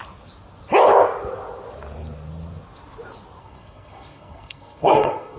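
A border collie barks twice, two single sharp barks about four seconds apart.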